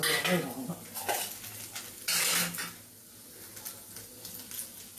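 Metal kitchenware clattering: a few light clinks in the first second, then a louder clank with a short ring a little past two seconds, as a dosa is lifted from the frying pan and set aside.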